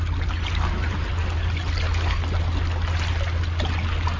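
Small waves lapping and trickling against a rock shelf at the water's edge, over a steady low hum.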